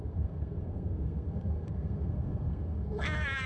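Steady low road rumble inside a moving car's cabin. About three seconds in, a long high-pitched vocal sound begins, sliding slightly downward in pitch.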